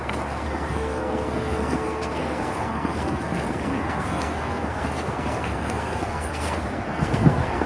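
Steady outdoor background noise with faint footsteps on snow as a person walks.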